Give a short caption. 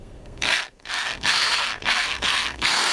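Handheld electric drill switched on and off in short trigger pulls.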